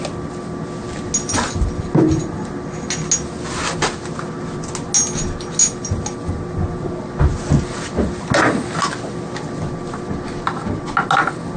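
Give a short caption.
Steel parts of a Norinco SKS rifle's bolt and action clicking and clinking as they are fitted back together after cleaning.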